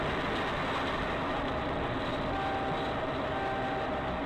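Loud, steady rumbling vehicle noise. About halfway through, a steady high tone comes in, breaks off and comes back.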